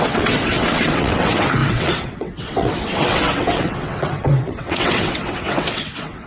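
Rustling and handling of clothes and a nylon sports bag, with a couple of soft thumps and a sharp click about four and a half seconds in as items are set down.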